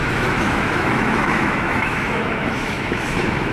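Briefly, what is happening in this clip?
Ice hockey play: a steady scraping hiss of skate blades on the ice, with a few sharp clacks of sticks and puck.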